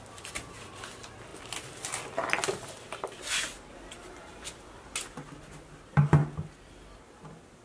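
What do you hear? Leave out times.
Handling noises from plastic containers and soil: an irregular series of short knocks, clicks and clatters.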